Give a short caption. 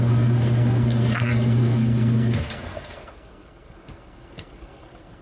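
Costway twin-tub portable washing machine agitating a load of towels.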